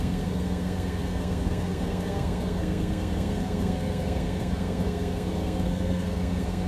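Rice combine harvester running steadily as it cuts standing rice: a constant low engine drone with the machinery of the cutting header working.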